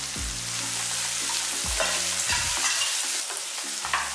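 Chopped onions, green chillies and curry leaves sizzling in hot oil in a nonstick kadai, stirred and scraped with a wooden spatula, with a steady frying hiss and scattered short scraping strokes.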